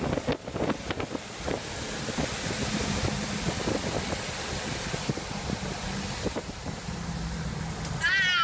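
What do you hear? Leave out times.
Road noise inside a moving car: a steady low rumble of tyres and engine, with irregular gusts of wind noise on the microphone.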